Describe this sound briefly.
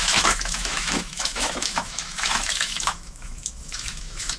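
Wet straw-and-mud plaster (kahgel) being worked by hand: irregular squelching and scraping strokes.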